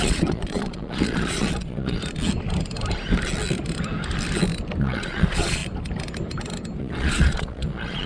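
Spinning reel cranked steadily, its gears whirring and clicking as line is wound in against a hooked fish.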